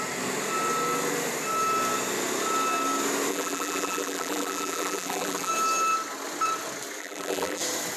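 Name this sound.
reversing alarm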